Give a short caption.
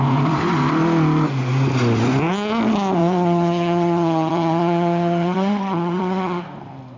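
Three rally cars, one after another, driving hard through a gravel-stage bend, each engine revving up and down in pitch as it passes, among them a BMW E30 M3's four-cylinder. The passes are cut together, each breaking off suddenly.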